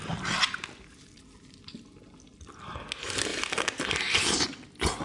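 Wet slurping and sucking as soy-sauce-marinated raw crab (ganjang gejang) is sucked and bitten out of its shell, loudest in a long slurp past the middle, with a couple of sharp shell cracks near the end.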